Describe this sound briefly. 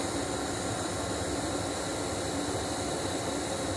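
A DART electric commuter train standing at the platform, giving off a steady hum and hiss.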